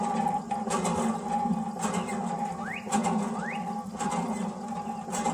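Miniature model hand pump worked by its wire handle, clicking about once a second with each stroke, with a couple of short rising squeaks, over a steady hum.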